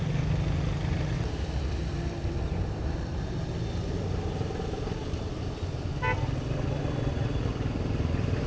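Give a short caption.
Road traffic of cars and motorcycles passing, a low engine rumble that swells and fades.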